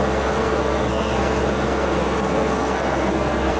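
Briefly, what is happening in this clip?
CNC machining centre running steadily as an inertia-actuated back-spotfacing tool spins in a cast-iron part: a constant mechanical hum and whir.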